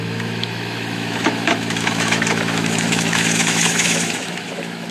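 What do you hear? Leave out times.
Takeuchi mini excavator's diesel engine running steadily while its Remu screening bucket sifts soil onto a pile.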